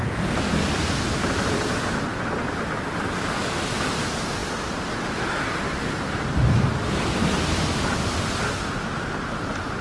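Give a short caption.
Wind on the microphone over the steady wash of river water at the bank.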